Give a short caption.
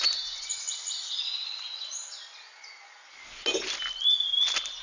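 Sharp clinks of small hard bricks knocked or set down against each other, about four over the stretch.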